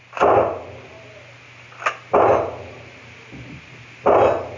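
Gunshots on an outdoor-covered shooting range: three loud shots about two seconds apart, each echoing briefly off the range roof, with a fainter crack just before the second.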